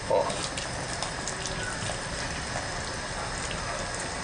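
Boiling water poured in a quiet, steady stream into a pot of stew.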